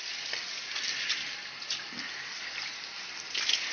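Water running with a steady hiss.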